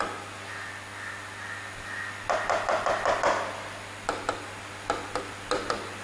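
A marker tapping and scraping on a writing board in short strokes: a few taps at the start, a quick run of about six taps near the middle, then scattered single taps. A steady low electrical hum runs underneath.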